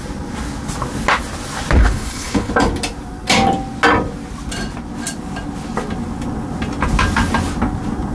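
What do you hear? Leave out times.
Cookware and kitchen utensils clattering and knocking at a gas stove, with several sharp knocks and runs of quick, rapid taps.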